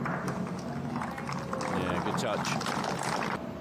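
Golf gallery applauding, a dense crackle of clapping with a commentator's voice over it. It cuts off suddenly near the end.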